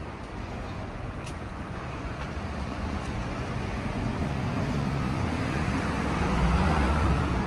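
City street traffic with a car driving past, growing louder from about halfway through and loudest near the end.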